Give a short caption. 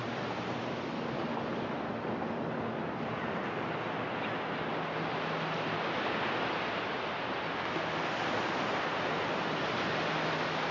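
Ocean surf breaking and washing steadily on the beach.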